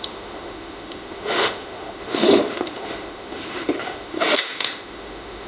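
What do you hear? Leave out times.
Wet mouth sounds of eating a slippery piece of raw aloe vera gel topped with chili sauce, in a few short bursts.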